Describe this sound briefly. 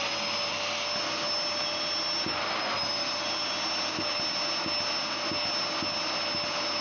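Hoover Telios canister vacuum cleaner running steadily, its hose nozzle sucking against a sock on a foot. The motor's whine dips slightly in pitch a few times.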